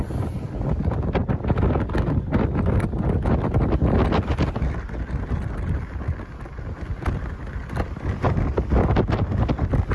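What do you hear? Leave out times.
Wind blowing over the microphone of a moving vehicle, a loud, uneven low rush mixed with road and engine noise.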